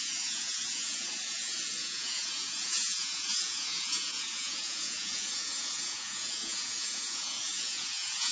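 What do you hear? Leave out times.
Aerosol cleaner can spraying in one long continuous hiss.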